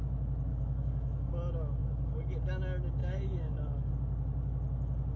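Steady low drone of a pickup truck's engine and tyres heard from inside the cabin while driving, with no change in level. A voice speaks briefly over it near the middle.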